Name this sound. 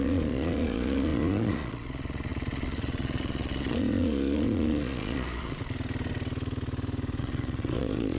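motorcycle engine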